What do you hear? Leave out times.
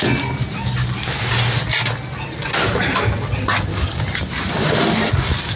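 Sand being unloaded from a truck: a handful of sharp knocks and scrapes, scattered irregularly over a low steady hum.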